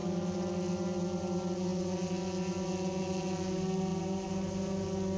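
Steady mechanical hum of motors, with several held tones and no change in pitch.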